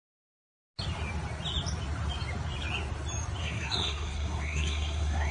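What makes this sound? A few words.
bird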